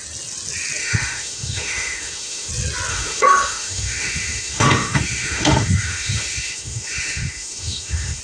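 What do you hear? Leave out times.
Chopped tomatoes and coriander sizzling in a metal pot as a wooden spoon stirs and scrapes through them. A few sharp knocks come a little past the two-thirds mark.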